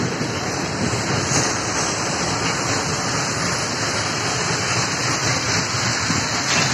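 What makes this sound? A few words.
freight train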